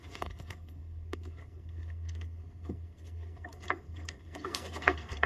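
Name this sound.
hand tool work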